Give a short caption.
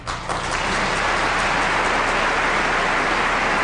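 Audience applauding.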